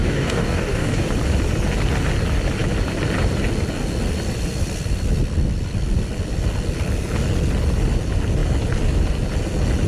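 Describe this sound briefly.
Mountain bike rolling fast downhill on a dirt road: a steady rush of tyre and wind noise.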